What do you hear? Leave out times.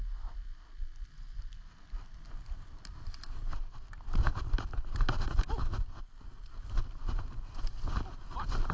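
Skis scraping and hissing over snow at speed, with a strong low rumble.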